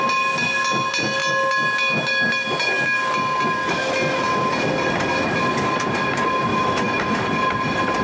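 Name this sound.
train whistle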